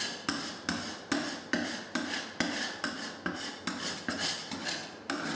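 Metal scraper blade scraping a wetted plaster wall in quick repeated rasping strokes, about two or three a second, lifting softened wallpaper paste and loose, poorly bonded paint.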